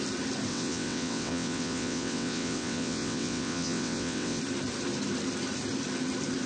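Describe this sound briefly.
Steady rush of running water in a small bathroom.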